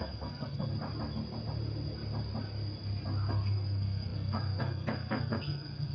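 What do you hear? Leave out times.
Close eating sounds of a man eating rice with a spoon from a plate: many short clicks and smacks, some in quick runs, over a steady high-pitched insect drone.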